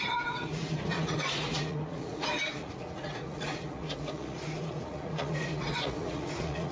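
Several sharp metal clinks and knocks as rubber hoses on steel mandrels are set down on the perforated steel floor of a curing drum, over a steady low hum.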